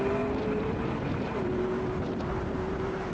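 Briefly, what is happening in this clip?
McLaren 12C Spider's twin-turbo V8, heard from inside the cabin, accelerating.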